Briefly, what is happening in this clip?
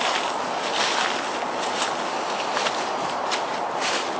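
Steady outdoor background noise with no words.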